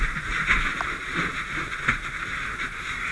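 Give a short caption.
Fire hose nozzle flowing water: a steady hiss, with low knocks and rumble of gear handling underneath.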